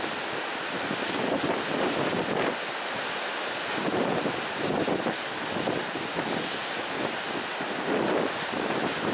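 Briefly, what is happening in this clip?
Wind buffeting the microphone in irregular gusts over a steady rush of wind and choppy sea.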